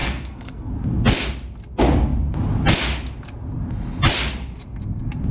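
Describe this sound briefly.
Gunshots reverberating in an indoor range.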